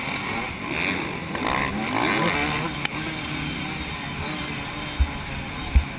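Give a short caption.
TM Racing MX 144 two-stroke motocross engine at race pace, its pitch rising and falling again and again as it revs up and drops through the gears.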